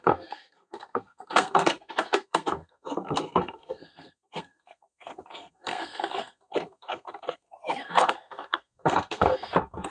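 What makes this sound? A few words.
ratchet spanner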